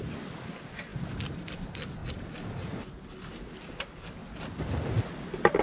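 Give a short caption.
Scaling and gutting a bartailed flathead on a wooden cutting board: scattered scrapes and clicks of the knife and hands working the fish.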